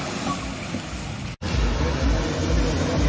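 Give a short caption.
Off-road 4x4 engines running hard through a muddy water pit.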